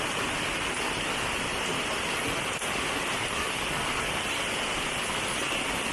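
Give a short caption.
Heavy tropical rain pouring down, a loud, steady hiss of downpour with no break.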